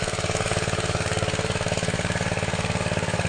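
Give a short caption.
Small engine of an Egedal walk-behind tree-cutting machine running steadily at idle as the machine is manoeuvred on grass.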